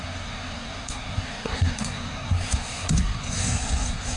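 Computer mouse and keyboard clicks: a scattering of short clicks, with one heavier key press about three seconds in. A faint steady low hum lies underneath.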